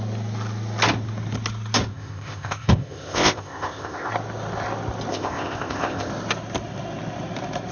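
Skateboard rolling on concrete, its wheels giving a steady rumble, broken by several sharp clacks and knocks of the board, the loudest about three seconds in.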